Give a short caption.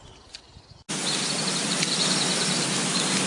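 Small birds chirping and calling over a faint outdoor background.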